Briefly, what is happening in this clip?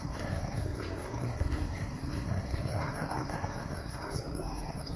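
Night insects chirping in a fast, even, high-pitched pulse, over a low steady background noise.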